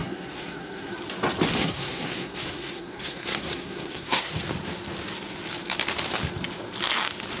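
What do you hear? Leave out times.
Plastic bags rustling and crusty bread rolls crackling and knocking as they are handled and set down on a metal tray, in irregular bursts over a steady low hum.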